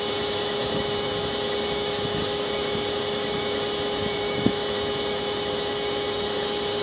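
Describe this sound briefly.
Electric locomotive standing with its pantograph raised, giving off a steady electrical hum of several held tones over a noise of fans.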